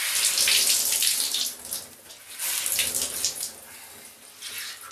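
Water running out of a wet terry towel as it is wrung out by hand and splashing into a bowl of water below, in three spells: a long one at the start, another about three seconds in, and a short one near the end.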